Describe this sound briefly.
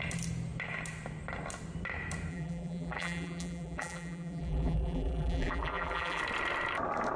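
Glass marbles rolling down a wooden zigzag marble-run track, a low rolling rumble on the wood with many sharp clicks as they strike one another and the channel walls.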